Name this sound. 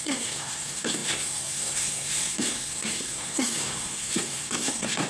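wok stir-frying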